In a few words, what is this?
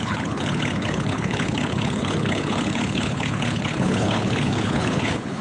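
car engine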